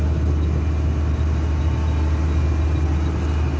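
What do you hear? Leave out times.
Fishing boat's engine running steadily while the boat is underway: a constant low drone that stays even throughout.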